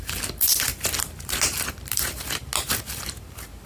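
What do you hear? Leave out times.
Glossy green glitter slime being squeezed and stretched by hand, giving sticky crackling, tearing sounds.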